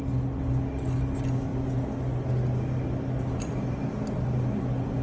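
Steady low hum of a running engine, unchanging throughout, with a few faint ticks over it.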